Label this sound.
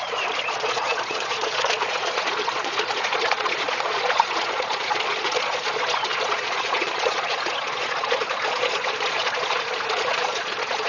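pond fountain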